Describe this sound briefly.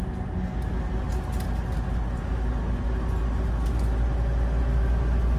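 Interior ride noise of a Scania OmniLink CK230UB city bus under way: a steady low engine drone and road rumble. Over it the ZF Ecomat automatic gearbox whines, rising in pitch several times as the bus pulls through its gears, with a few light clicks and rattles from the interior trim.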